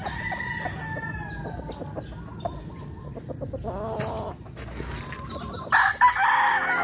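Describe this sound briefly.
Gamefowl chickens clucking and calling in repeated short notes.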